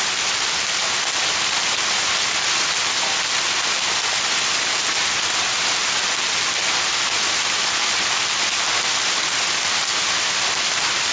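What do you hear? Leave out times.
Heavy rain falling in a steady, even hiss, with a few sharper ticks of individual drops.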